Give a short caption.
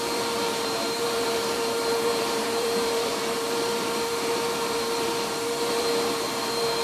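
Vacuum cleaner running steadily, its hose and brush nozzle being drawn through a cat's fur; a constant hum sits under the rushing air.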